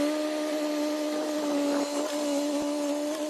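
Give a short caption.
John Deere 450B crawler bulldozer's diesel engine running steadily under load while the dozer shoves brush and stumps.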